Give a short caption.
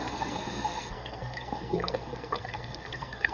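Scuba diver's regulator exhaling, heard underwater.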